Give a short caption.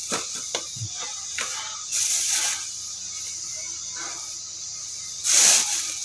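Kitchen knife working food by hand.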